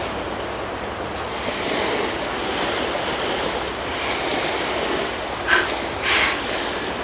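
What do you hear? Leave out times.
Surf washing steadily on a beach.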